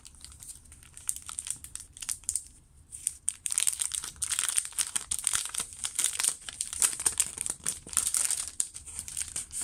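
Shiny plastic wrapping crinkling and rustling as a pack of craft papers is handled and slid out of it. It builds to a dense crackle in the middle, then thins to scattered crinkles near the end.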